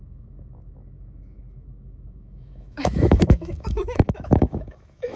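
Phone microphone handling noise inside a car: a low steady rumble for about three seconds, then loud bumps, rubbing and crackle as the phone is grabbed and swung around, with a short rustle near the end.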